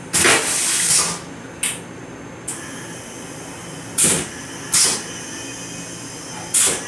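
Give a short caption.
Steady hum of a Metro-North Comet IV railcar, broken by short loud bursts of noise.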